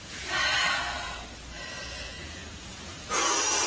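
A woman breathing from exertion: a soft breath out about half a second in, then a sudden, louder intake of breath near the end.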